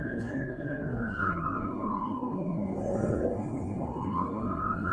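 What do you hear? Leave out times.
Ambulance's own wail siren heard from inside the cab while driving.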